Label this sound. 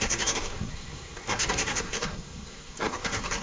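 scratch-off ticket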